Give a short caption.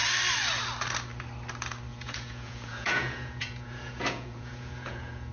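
Cordless drill/driver driving a wood screw up through a wooden plaque into a wooden model: two short spurts.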